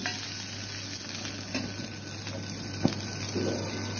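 Butter, garlic and cream sauce sizzling in a stainless steel pan on a gas burner as a spoon stirs it, with one sharp knock of the spoon against the pan about three seconds in.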